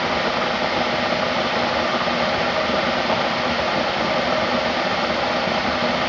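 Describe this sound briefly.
A fan running with a steady whoosh and a faint hum.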